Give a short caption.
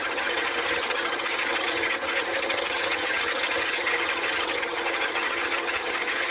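Spring pole lathe in use, a chisel cutting a cove in a wooden spindle as the rope drives it back and forth: a fast, even rattling clatter.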